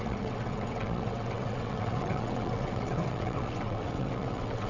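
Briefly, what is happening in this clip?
Heavy diesel truck engine running steadily while the silage trailer unloads chopped forage out of its rear.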